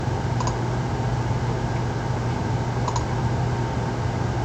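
Two faint computer mouse clicks, about half a second in and about three seconds in, over a low steady hum.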